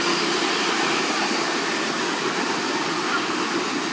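Steady rushing background noise with no distinct events, and a faint low hum under it.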